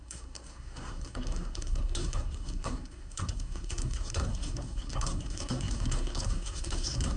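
Stick reamer scraping inside the freshly cut end of a copper refrigerant line to deburr it: a run of irregular small clicks and scrapes.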